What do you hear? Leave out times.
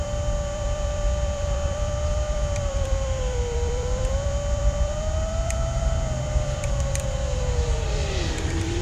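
A 5-inch FPV quadcopter's brushless motors and propellers whining in flight.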